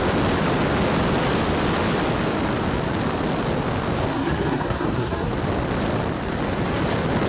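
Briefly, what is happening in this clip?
E-flite Timber X electric RC plane in flight: a steady, even rushing noise of the plane and the air, with no distinct motor tone.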